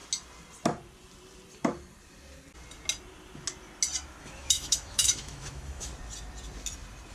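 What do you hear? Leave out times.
Throwing knives striking a wooden log-round target.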